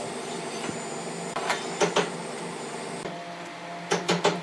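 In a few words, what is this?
wood lathe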